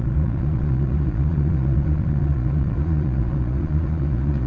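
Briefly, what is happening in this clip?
Boeing 787-9 airliner heard from inside the cabin while rolling on the ground after landing: a deep, steady rumble with a faint whine slowly falling in pitch and a few knocks and rattles.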